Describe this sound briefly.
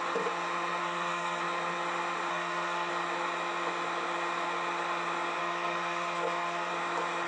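Handheld heat gun's blower running steadily while softening the old wax potting around a capacitor block.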